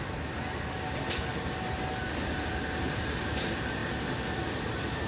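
Pakistan Railways GEU-20 diesel-electric locomotive moving slowly past at close range, its engine running with a steady rumble and a faint steady whine. Two sharp clicks come about a second and two and a half seconds apart.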